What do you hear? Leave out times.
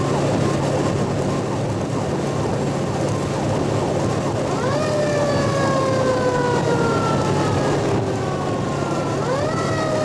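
Fire truck's Federal Signal mechanical siren heard from inside the cab.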